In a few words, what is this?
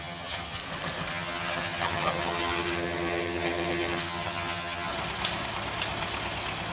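bulldozer engine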